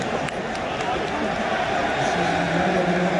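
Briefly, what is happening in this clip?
Large football stadium crowd: a loud, continuous hubbub of thousands of voices, with individual shouts rising out of it, while a goal is checked and ruled out for offside.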